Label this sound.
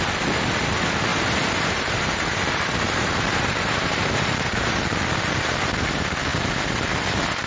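firecrackers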